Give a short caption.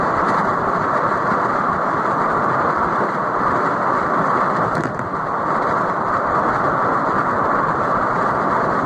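Steady road and engine noise inside a moving car's cabin.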